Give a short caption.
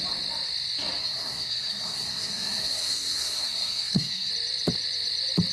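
Night ambience: a steady, high chorus of insects.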